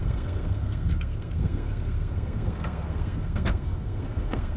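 Boat engine running with a steady low rumble, with a few faint knocks over it.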